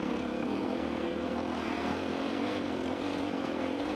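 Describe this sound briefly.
Dirt bike engine running under load on a trail, heard up close from the bike itself.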